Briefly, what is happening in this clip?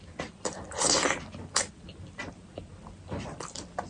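Person eating black bean noodles with egg.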